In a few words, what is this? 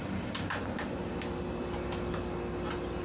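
clicks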